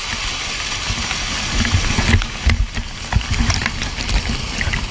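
Pool water rushing and splashing against an inflatable donut float, a steady wash at first, then heavier splashes and thumps from about two seconds in.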